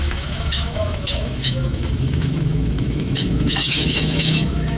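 Metal spatula scraping and clacking against a wok as an egg omelette is lifted and turned, over a low sizzle of frying oil. Several short strokes, with a longer scrape about four seconds in.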